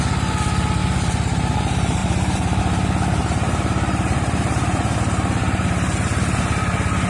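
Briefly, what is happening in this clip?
Two-wheel hand tractor's engine, rigged as a brush mower, running steadily under load as it drives through undergrowth.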